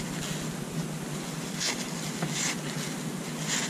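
Cardboard baseball cards (1981 Fleer) sliding against each other as a stack is thumbed through by hand: about four faint, brief swishes.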